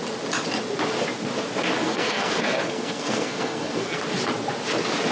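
Rustling and handling of an IKEA Förenkla roll-top backpack's fabric as it is rolled closed, lifted off the table and slung onto a shoulder, with a few sharp clicks, the loudest about a second and one and a half seconds in.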